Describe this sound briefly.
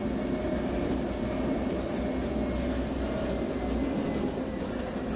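Interior running noise of a UTDC H6 subway car: a steady rumble of wheels on rail with a humming electric motor whine and a few clicks over rail joints.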